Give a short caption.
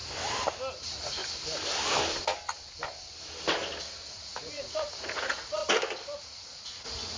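People's voices calling out in short shouts that rise and fall in pitch, over a steady high insect chirring.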